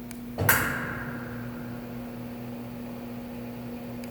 Sound effects > Other mechanisms, engines, machines
22 Ton Bridge Crane (up down horn and move)
I was alone at my place of work after everyone left, and decided to get some folly of the new 22 ton bridge crane they installed.
big, crane, echo, electric, equipment, factory, hoist, horn, industrial, machine, mechanical, metal, moveing, movement, rattle, tools